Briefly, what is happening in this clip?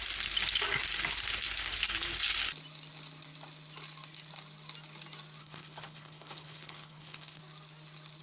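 Battered chicken breast pieces sizzling as they fry in oil in a non-stick pan, with metal tongs clicking against the pan as pieces are lifted out.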